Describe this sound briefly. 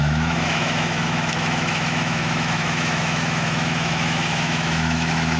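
Diesel engine of a Schwing Stetter SLM 2200 self-loading concrete mixer running steadily while its hydraulic loading bucket works.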